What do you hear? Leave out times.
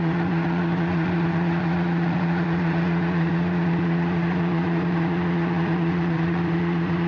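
Weiss McNair V sweeper, a nut-harvest sweeper, running as it sweeps nuts into a windrow, its engine making a loud, steady hum.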